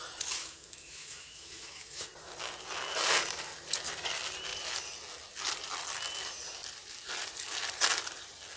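Small plastic sachet being torn open and crinkled in the hands, in several short rustling bursts, with one sharp click about four seconds in.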